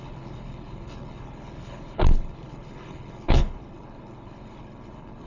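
Two loud thumps about a second apart, typical of car doors being shut, over the car's steady low cabin hum.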